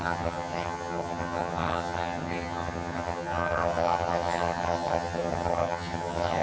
El Dorado, Panamá, Panama - Ambiente mercado chino, domingos
Todos los domingos se crea un mini mercado Chino donde casi todos los Chinos se suplen de alimentos frescos, gallinas vivas, patos vivos, legumbres etc...
19 March, 06:35